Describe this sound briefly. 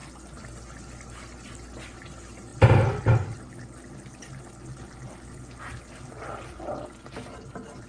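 Tomato and eggplant sauce simmering in a pot, a low steady bubbling.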